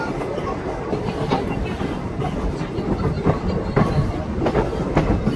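Indian Railways passenger coach rolling along the track, heard from its open door: a steady rumble with irregular sharp clicks as the wheels cross rail joints.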